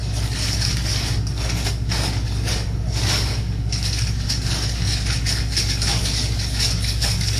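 Soft rustling and light taps of game netting being handled and slid over a frame section, over a steady low hum.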